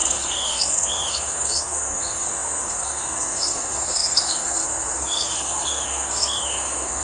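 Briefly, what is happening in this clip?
A small hawk calling in repeated short series of three or four sharp falling notes, among busy quick high chirping, over a steady high insect buzz.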